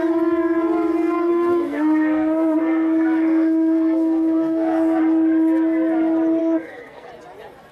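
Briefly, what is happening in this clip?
A conch shell (shankh) blown in long, steady, horn-like notes.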